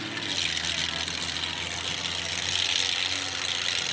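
Pickup truck engine running steadily at idle, with a steady hiss over it.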